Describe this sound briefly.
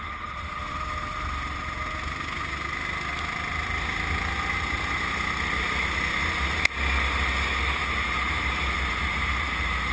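Go-kart engine heard from on board while driving laps, its pitch rising and falling with the throttle through the corners.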